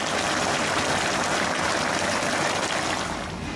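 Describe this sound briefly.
Thick braising sauce of pork belly and eggs simmering in a pan, bubbling and sizzling steadily with many tiny pops.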